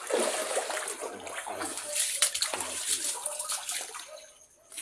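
Rainwater splashing and sloshing in a flooded house, the flood caused by rain leaking into the rooms. The splashing dies away about four and a half seconds in, and a brief knock follows just before the end.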